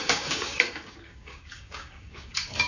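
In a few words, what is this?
cutlery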